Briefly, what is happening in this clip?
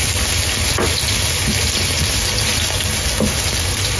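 Chopped onions sizzling in hot oil in a nonstick frying pan as a wooden spatula stirs them, with a steady hiss and scattered sharp clicks throughout.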